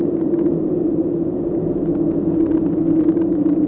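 Dark horror ambience: a steady low droning tone over a rumbling wash, with a few faint crackles scattered through it.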